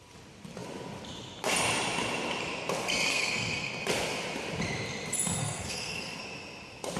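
Badminton rally: rackets striking the shuttlecock, four sharp hits, the first three about a second apart and the last after a longer gap, each followed by a brief high ringing.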